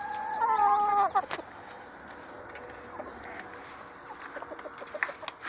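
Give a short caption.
A flock of backyard chickens.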